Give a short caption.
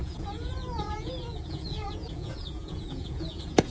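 Chickens clucking and peeping in the background.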